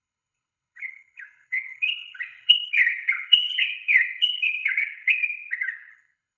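Yellow-vented bulbul singing: a fast run of about fifteen short notes, each dropping in pitch. It starts faint about a second in, is loudest in the middle, and stops about a second before the end.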